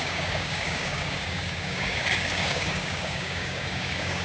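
Small outboard motor pushing an inflatable dinghy, running with a steady hum, with water rushing past the hull. There is one brief tap about two seconds in.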